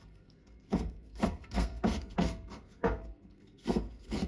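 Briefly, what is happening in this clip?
Chef's knife slicing a long green onion (negi) into thin rings on a cutting board: each cut ends in a sharp tap of the blade on the board.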